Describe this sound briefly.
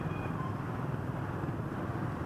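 Dense scooter and motorbike traffic at rush hour: a steady din of many small engines.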